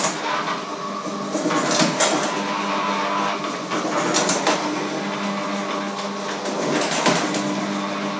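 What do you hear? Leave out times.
Handheld electric kitchen mixer running steadily in a metal bowl of batter.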